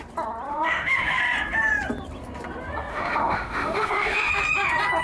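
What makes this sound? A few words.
chicken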